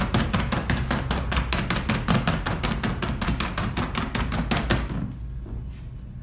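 A pair of printer's ink balls patted quickly over hand-set metal type to ink it for printing. It makes a fast, even tapping about six times a second, which stops a little before the end.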